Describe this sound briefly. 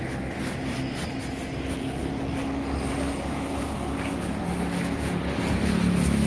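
Street traffic.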